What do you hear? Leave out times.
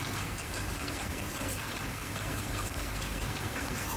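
French Boulle mantel clock ticking steadily.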